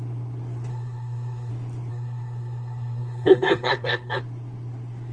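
A woman laughing: a quick run of about six short giggles, starting about three and a half seconds in, over a steady low hum.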